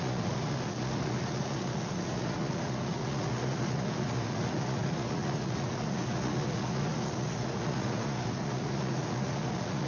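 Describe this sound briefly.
Compressed-air spray gun hissing as it sprays sealer onto a car trunk lid, the hiss swelling briefly now and then, over a steady low hum.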